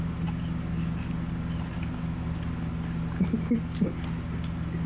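Two small dogs chewing and mouthing pieces of watermelon taken from a hand, with faint wet clicks, over a steady low hum. About three and a half seconds in come three quick short vocal sounds.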